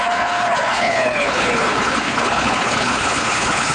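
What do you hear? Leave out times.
Truck-mounted Fassi hydraulic loader crane and the truck's engine running while the grapple is moved. A high whine holds steady.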